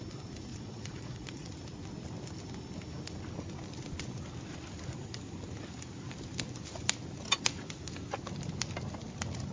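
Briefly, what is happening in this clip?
Wood campfire crackling.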